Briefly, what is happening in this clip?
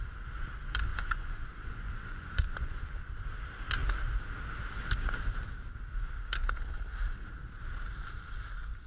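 Wind rushing over a helmet-mounted GoPro's microphone and skis scraping on hard-packed snow during a slalom run.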